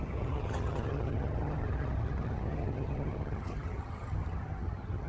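Low outdoor rumble, swelling in the first couple of seconds and then easing off.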